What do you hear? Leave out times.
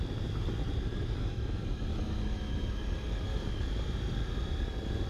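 Triumph Daytona 675's inline three-cylinder engine under way, heard from the rider's seat, its pitch slowly rising and falling with the throttle over a steady, heavy rush of wind.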